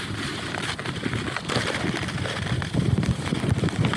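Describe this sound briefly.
Skis sliding and scraping over snow with wind on the microphone, a steady rush broken by short crackles from the ski edges, sped up to double speed.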